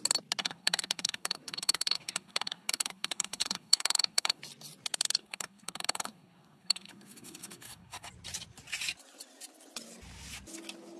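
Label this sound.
trowel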